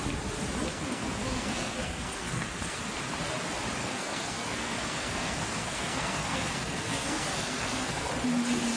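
Train moving through the station, a loud steady rushing rumble with no clear beat. Near the end there is a short low hum.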